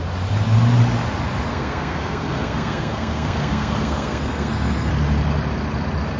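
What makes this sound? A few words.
car exhaust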